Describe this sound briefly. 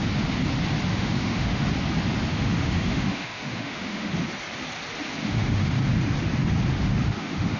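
Rushing white water of a boulder-strewn mountain river, a steady hiss.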